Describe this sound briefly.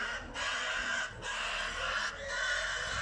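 A pig squeals loudly in five long screams in a row with short breaks between them, the last one the longest. It is the squealing of a pig restrained for a ritual animal offering.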